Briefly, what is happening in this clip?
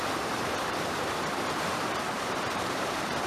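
An ultrasonic cleaning tank's electric circulation pump runs with a steady motor hum and a high whine, and water churns in the tank.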